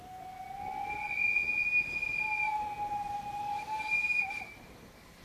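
A train whistle sounding one long blast of about four and a half seconds, with a slight rise in pitch as it opens, then cutting off, over the low rumble of the train.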